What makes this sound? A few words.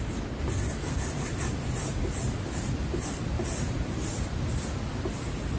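brush strokes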